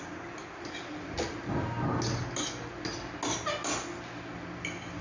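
Forks clinking and scraping on ceramic plates while people eat pasta: a handful of short sharp clicks, the loudest about three and a half seconds in.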